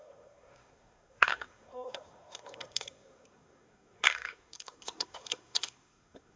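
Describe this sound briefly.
Scattered small clicks and taps of a screwdriver working the tiny slotted screws on a Bolex film camera's metal body and of small metal parts being handled.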